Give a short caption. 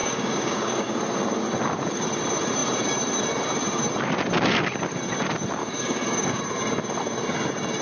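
Helicopter hovering overhead with a load on its long line.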